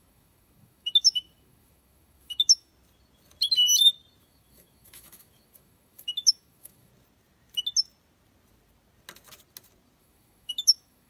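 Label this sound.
goldfinch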